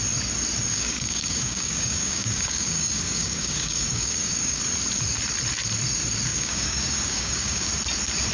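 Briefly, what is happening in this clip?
Night-time insect chorus of crickets, a steady high-pitched trill that never lets up, with faint scattered clicks and a soft low thud late on.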